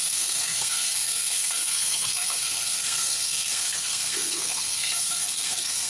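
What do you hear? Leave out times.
Fish pieces frying in hot oil in an iron kadai: a steady sizzle, with a spatula now and then scraping the pan as the pieces are turned.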